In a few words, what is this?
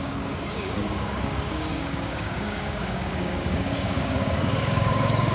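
engine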